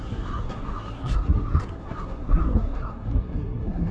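A bird calling in a quick, even series of about eight short rising-and-falling notes, over low street background.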